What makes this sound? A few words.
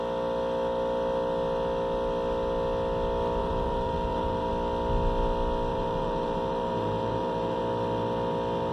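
CNC mill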